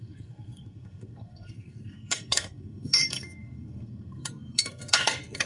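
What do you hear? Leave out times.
Irregular light metal clinks and taps from steel tools, a drift and a hammer, being handled and set against a truck gearbox casing and its bearing.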